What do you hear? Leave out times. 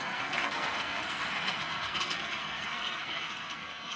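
Small rail car rolling on a backyard railroad's steel track, its wheels rattling on the rails with scattered sharp clicks.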